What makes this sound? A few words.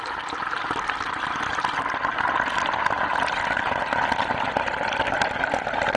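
water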